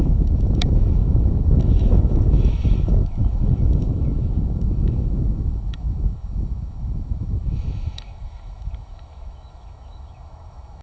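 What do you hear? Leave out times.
Wind buffeting the camera's microphone.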